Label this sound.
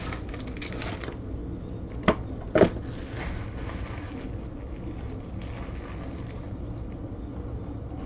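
plastic wrapping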